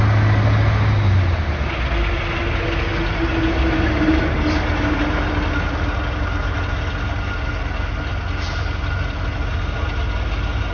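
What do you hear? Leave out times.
The 1970 Ford 8000 dump truck's engine running steadily as the truck drives slowly across a gravel lot.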